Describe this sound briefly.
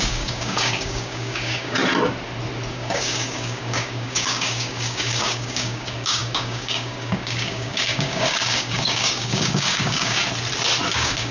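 Plastic stretch wrap on a cardboard box being cut with scissors and pulled by hand: irregular crinkling, snipping and rustling.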